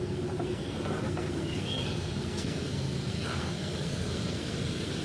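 Steady low rumble of a vehicle engine, with a few faint clicks and two short high chirps a little over one and a half seconds in.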